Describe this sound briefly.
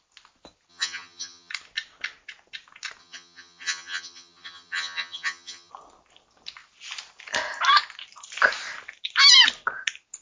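Young kitten suckling milk from a feeding bottle's nipple: soft, quick wet clicks and smacks.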